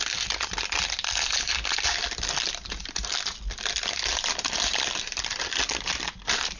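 Plastic wrapper of a Topps baseball card pack crinkling and tearing as it is pulled open by hand, with a sharp click about six and a half seconds in.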